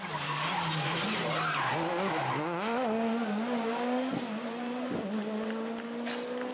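Rally car engine revving hard through a bend, its note wavering up and down with the throttle, over a hiss of tyres sliding on loose gravel. It then pulls away with a steadily rising note, broken twice by short dips.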